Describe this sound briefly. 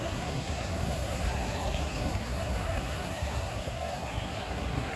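Highway traffic on a wet road: a steady hiss of tyres through water with the low rumble of passing cars and a tractor-trailer.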